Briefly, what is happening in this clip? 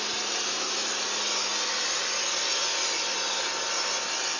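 Electric mini pressure washer running steadily: a motor hum under the hiss of its water jet spraying a scooter's plastic body panels.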